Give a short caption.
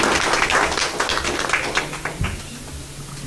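A small audience applauding.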